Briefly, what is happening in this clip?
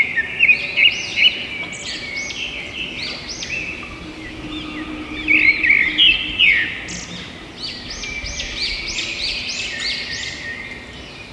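Songbirds chirping and trilling in repeated bouts of quick high notes, over a steady background hiss.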